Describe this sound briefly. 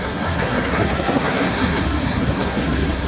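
Freight train of covered hopper cars rolling past: a steady rumble of steel wheels on rail with clickety-clack over the rail joints and scattered knocks and clanks between the cars.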